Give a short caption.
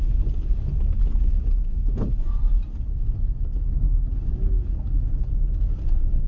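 Car cabin rumble as the vehicle drives slowly along a dirt road, steady and low.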